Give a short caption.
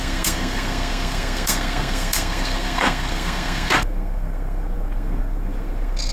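A sailboat's inboard engine idling steadily.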